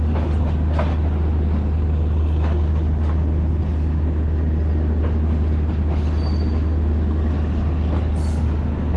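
Moving passenger train's coaches running on the rails just after departure: a steady low rumble with irregular clicks as the wheels cross rail joints and points, and a short high squeal about six and a half seconds in.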